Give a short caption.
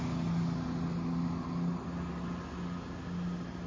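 Class 168 diesel multiple unit pulling away from the platform: the steady drone of its diesel engines fades as the train moves off into the distance.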